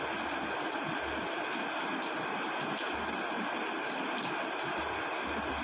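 Heavy rain falling steadily, an even hiss with a few sharper drop ticks.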